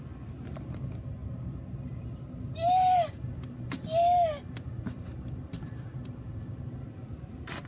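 A high voice makes two short calls about a second apart, each rising and then falling in pitch, over a low steady hum and a few light handling clicks.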